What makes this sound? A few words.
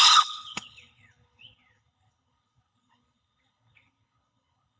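junglefowl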